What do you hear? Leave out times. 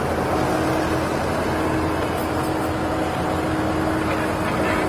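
Kubota SVL97-2 compact track loader's diesel engine running steadily under load as the machine drives and moves a shipping container.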